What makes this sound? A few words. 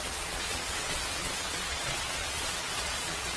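hiss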